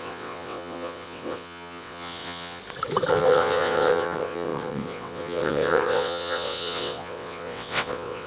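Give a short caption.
Scuba diver breathing underwater through a regulator: a hiss on each inhalation.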